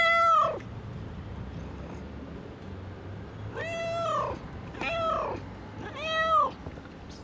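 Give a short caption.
A pregnant cat in difficult labour meowing repeatedly: six drawn-out calls, each rising and falling in pitch.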